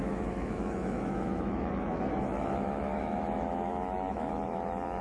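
KTM Moto3 bike's 250 cc single-cylinder four-stroke race engine running steadily on the roller starter, its pitch creeping slowly upward.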